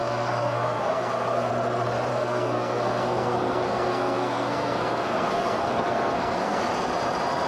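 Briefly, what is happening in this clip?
Electric bike's motor whining and rising steadily in pitch as it accelerates, over a constant rush of wind and road noise.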